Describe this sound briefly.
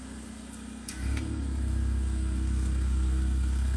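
BMW X5 F15's N55 turbocharged straight-six, on a stage 2 tune with a catless downpipe and the stock muffler, heard at the exhaust.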